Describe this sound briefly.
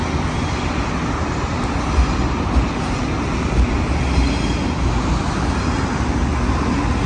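Sydney Trains double-deck electric train passing at speed, a steady rumble of wheels on rail.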